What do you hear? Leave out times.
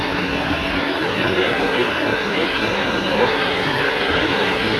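Shallow river rapids rushing steadily over rocks.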